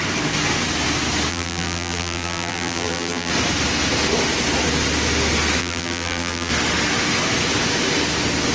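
Steady drone of factory machinery in a press shop: a constant low hum under an even hiss, with no strokes or impacts.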